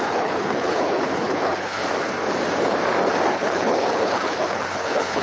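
Wind buffeting the microphone and choppy water splashing against a small boat's hull, with a faint steady engine hum underneath.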